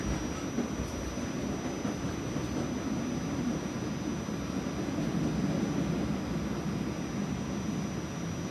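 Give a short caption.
RTA Blue Line light-rail car running along the track, heard from on board.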